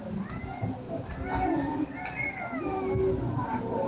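A cat meowing several times, long calls that rise and fall in pitch.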